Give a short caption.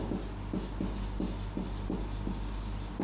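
Marker pen writing on a whiteboard.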